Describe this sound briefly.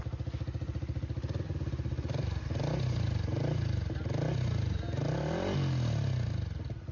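Yamaha R15 V4's single-cylinder engine idling.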